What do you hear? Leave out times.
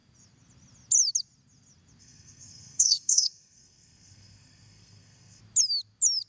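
Pleci buxtoni white-eye calling.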